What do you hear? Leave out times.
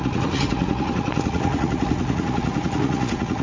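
Portable tilting-drum concrete mixer running steadily while mixing footing concrete, with a few sharp knocks along the way.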